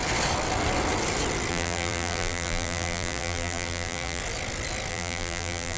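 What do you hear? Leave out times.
Steady mechanical rattling and whirring, like a ratcheting mechanism running.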